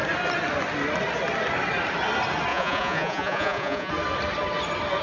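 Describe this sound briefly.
Spectators talking all at once, a steady din of many overlapping voices.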